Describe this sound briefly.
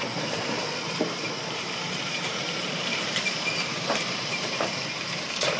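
Model railway train running on the layout: a steady whirring hiss from the locomotive's motor and wheels on the track, with scattered clicks.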